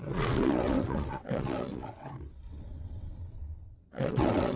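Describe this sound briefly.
The MGM logo's lion roar.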